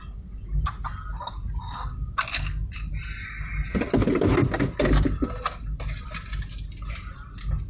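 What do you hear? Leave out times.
Traffic heard from inside a car stopped in a jam.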